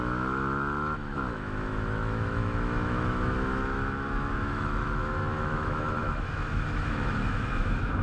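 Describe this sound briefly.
Honda Grom 125 cc single-cylinder motorcycles.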